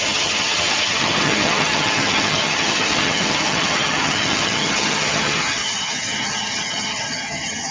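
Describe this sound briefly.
Steam and hot water blasting from the bottom blowdown valve of a small steam generator's boiler, which is being blown down to flush it clean.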